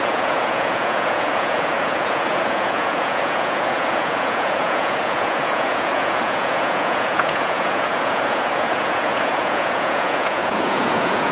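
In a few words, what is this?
river rapids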